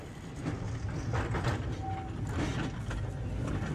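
Vintage open streetcar rolling past close by on street rail, its steel wheels giving a low rumble that grows louder about half a second in as the car arrives, with several sharp clacks.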